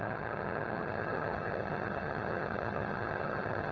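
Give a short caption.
KTM 1190 Adventure's V-twin engine running at steady road speed, under a spread of wind and road noise. The engine note shifts a few times.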